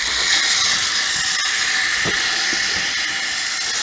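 Battery-powered toy gyroscope flywheel of the Tightrope-Walking Gyrobot whirring as it spins down after being switched off, a steady high whir slowly fading. A few faint knocks from handling the toy.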